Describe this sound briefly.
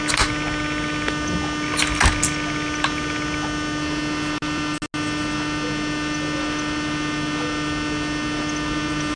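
A steady low electrical hum, with a few short rattles and sharp clicks from loose Lego bricks and the plastic parts of a Lego Technic pneumatic excavator as its shovel digs.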